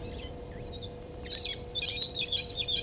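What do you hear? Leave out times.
Brown-headed parrots calling: scattered short, high notes.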